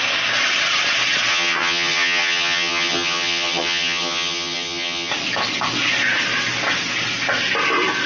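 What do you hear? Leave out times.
Catla fish-head pieces frying in hot oil in a wok.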